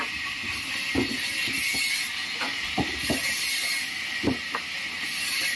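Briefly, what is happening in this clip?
Vertical bandsaw ripping wooden planks: a steady high hiss of the blade in the wood that swells and eases as each board is fed through.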